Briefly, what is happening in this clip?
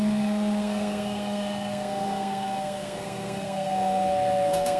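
Mitsubishi GTO VVVF inverter of a Kintetsu 22000 series ACE limited express, heard from inside the car: several steady motor tones slowly fall in pitch as the train slows.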